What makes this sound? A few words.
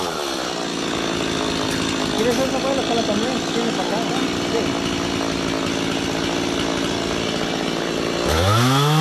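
chainsaw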